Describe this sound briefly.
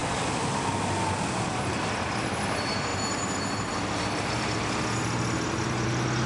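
A 2011 NABI 40-SFW transit bus with a Cummins ISL9 diesel and ZF Ecolife six-speed automatic transmission, heard from inside while under way: the engine pulls.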